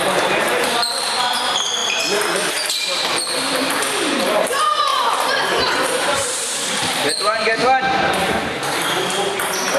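Table tennis balls clicking sharply now and then on a table and the hard floor, with people talking in the background.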